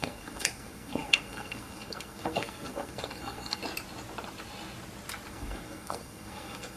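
Scattered soft clicks and crackles, irregularly spaced, of crispy fried chicken being picked off the bone by hand and chewed.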